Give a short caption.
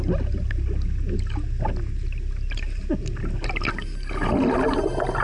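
Underwater sound through a submerged camera.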